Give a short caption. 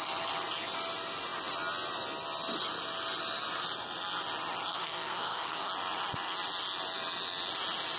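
Electric toothbrush buzzing steadily in a capuchin monkey's mouth as he chews and brushes with it, with an occasional click.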